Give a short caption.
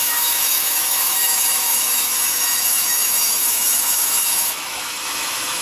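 Homemade band sawmill running, its blade cutting lengthwise through a large teak log with a steady sawing noise.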